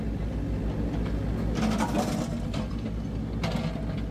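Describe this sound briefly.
A heavy engine running steadily at a low, even pitch, with scattered knocks and clatter on top.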